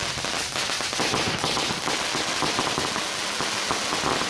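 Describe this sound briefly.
Consumer fireworks: a ground fountain hisses and crackles steadily.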